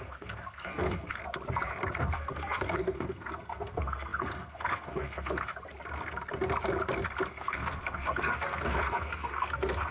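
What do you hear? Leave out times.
Water splashing and gurgling against the hull of a small sailboat under way, in irregular surges.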